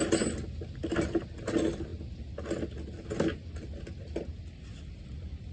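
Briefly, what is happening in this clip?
Hand tools and metal parts clinking and rattling in irregular knocks as an Allen bit is worked on a stuck fastener of a Wisconsin V4 engine.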